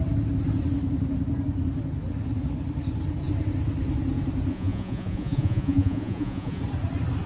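Small motorcycles running slowly in stop-and-go street traffic close by, a steady low engine hum over traffic rumble.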